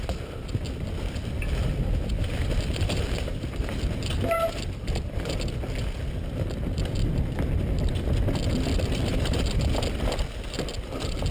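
Mountain bike riding down a leaf-covered dirt singletrack: tyres rolling through dry leaves and the bike rattling and knocking over roots and rocks. A short squeal about four and a half seconds in.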